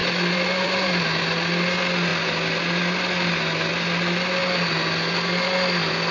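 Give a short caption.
Countertop electric blender running steadily, blending a milkshake in its glass jug. Its motor hum holds a constant level, with the pitch shifting slightly up and down.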